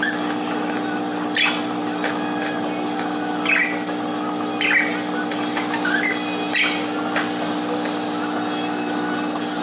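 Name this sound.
budgie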